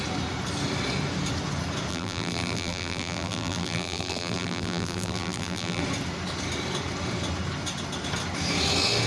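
A yellow silicone spatula stirring thickening custard in a nonstick pan over a steady low hum, with two brighter scraping swishes about three and a half and eight and a half seconds in.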